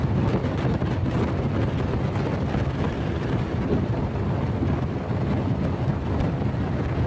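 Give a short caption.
Wind rushing over the microphone of a Honda Pop 100 motorcycle riding at steady speed, with the small engine running underneath.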